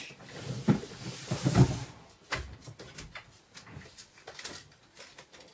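Rummaging while a torch is fetched: two louder knocks about one and two seconds in, then a run of fainter clicks and taps.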